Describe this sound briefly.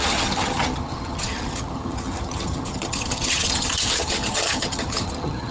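Silver foil wrappers of 2022 Topps Chrome Jumbo baseball card packs being torn open and crinkled, with cards handled, in faint irregular rustling bursts.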